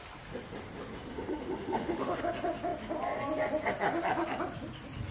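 Chimpanzee giving a run of rapid, rhythmic panting calls that grow louder and slightly higher, then break off near the end.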